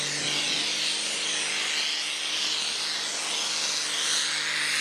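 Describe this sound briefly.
Diesel engine of a Farm Stock pulling tractor running flat out under heavy load as it drags the weight-transfer sled: a steady, loud engine note under a dense exhaust roar.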